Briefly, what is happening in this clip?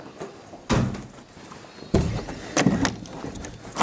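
A door being handled: a series of loud bangs and knocks.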